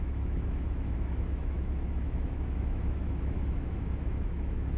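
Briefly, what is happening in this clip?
Royal Enfield 650 parallel-twin motorcycle cruising at a steady speed: a steady engine drone under heavy wind rush on the helmet microphone.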